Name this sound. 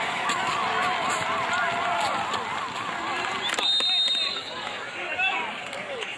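crowd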